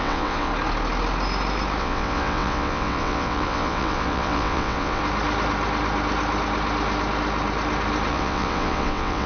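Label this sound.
dump truck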